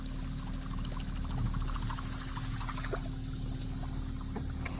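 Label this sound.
trolling motor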